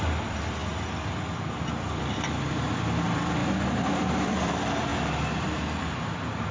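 A motor vehicle engine running steadily in the background, swelling a little about three and a half to four and a half seconds in, with a single sharp click about two and a half seconds in.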